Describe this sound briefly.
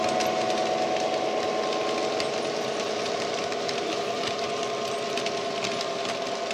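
Recorded Class 66 diesel engine sound (EMD two-stroke V12) played from a DCC sound decoder through a model locomotive's small speaker as the model runs with a freight train. The engine note holds steady.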